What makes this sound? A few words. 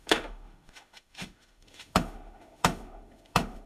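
hammer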